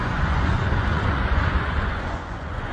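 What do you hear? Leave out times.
Business jet climbing out just after takeoff.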